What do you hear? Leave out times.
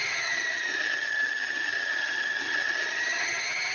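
Kenmore Elite Ovation tilt-head stand mixer running, beating pound cake batter with a steady high whine.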